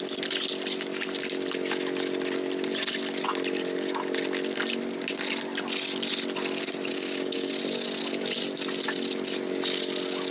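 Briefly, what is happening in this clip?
Soapy water sloshing and splashing in a plastic basin as a plastic children's bicycle wheel and parts are washed by hand and scrubbed with a sponge, with many small clicks and knocks. A steady low hum runs underneath.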